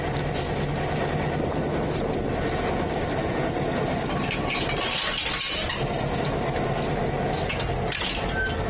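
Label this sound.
locomotive engine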